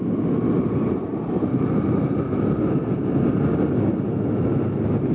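Steady wind and road rumble on a motorcycle rider's helmet-height microphone while riding, with a faint engine whine above it.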